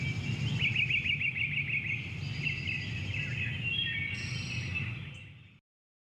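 Birdsong: several birds chirping, with a rapid trill about half a second in. It fades and cuts off about five and a half seconds in.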